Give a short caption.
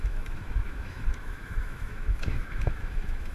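Wind buffeting the microphone and tyres rolling on pavement as a tandem bicycle rides along a bike path.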